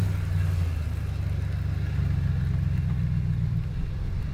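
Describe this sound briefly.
Nissan Y62 Patrol's V8 engine revving hard under load in soft sand, breathing through a 5-inch stainless snorkel; its pitch climbs and falls in repeated surges.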